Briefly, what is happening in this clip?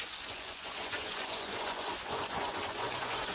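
Steady rain falling on nearby surfaces: an even hiss scattered with many small drop ticks.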